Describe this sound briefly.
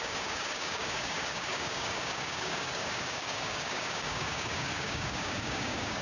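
Heavy rain falling steadily.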